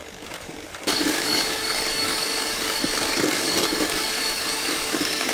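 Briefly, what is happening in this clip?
Electric hand mixer beating eggs and sugar at high speed in a stainless steel bowl, a steady motor whine with the whisks churning.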